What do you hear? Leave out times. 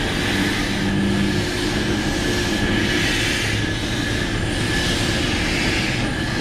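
Diesel shunter and steam locomotive moving slowly through an engine shed.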